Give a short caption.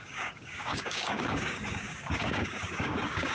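Mountain bike rolling down a rocky dirt singletrack: tyres crunching over dirt and rock.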